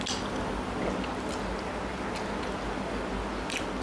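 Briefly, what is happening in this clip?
Close-miked chewing and mouth sounds of a man eating paratha soaked in chicken curry, with scattered sharp clicks at irregular intervals over a steady low hum.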